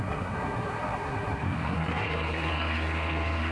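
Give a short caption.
PBY Catalina flying boat's twin radial engines droning in flight.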